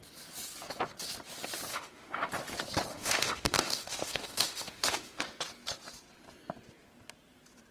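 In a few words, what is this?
paper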